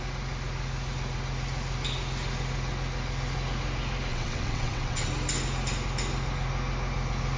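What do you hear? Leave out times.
Beiben 2638 truck's diesel engine running steadily to drive the crane's hydraulics, a continuous low hum.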